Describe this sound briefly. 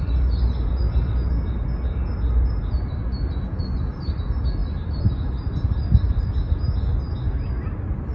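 Small songbirds chirping in a dense, high chorus of short repeated notes that never lets up, over a low steady rumble.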